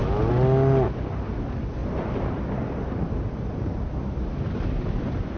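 A cow moos once, a single call about a second long near the start, over a steady rushing rain-and-storm background that continues after it.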